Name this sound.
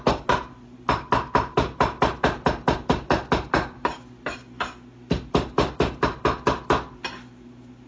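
knife chopping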